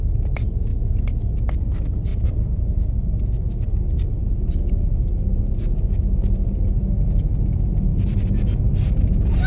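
Cats crunching dry kibble in small sharp clicks, over a steady low background rumble that grows a little noisier near the end. Near the end comes one short call that falls in pitch.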